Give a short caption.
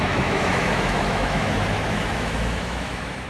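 Sound modules of RC model dump trucks.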